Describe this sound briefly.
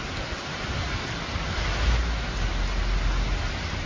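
Steady rain falling on dense foliage, a constant hiss, with a few low rumbles swelling now and then.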